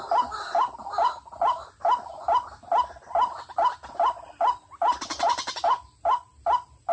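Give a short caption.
White-breasted waterhens calling.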